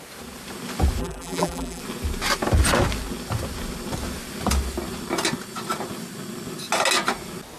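Footsteps and knocks on a wooden cabin's plank floor and door: a string of sharp thuds, loudest about three seconds in and again near the end, over a low steady hum that stops shortly before the end.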